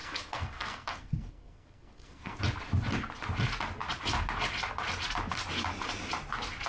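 A dog digging and scratching with its claws: quick, irregular scratches, with a short lull about one and a half seconds in.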